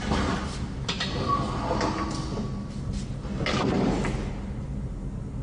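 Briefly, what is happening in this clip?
Cub Cadet LTX1045 steel mower deck being slid and turned around on a wooden workbench, scraping and knocking.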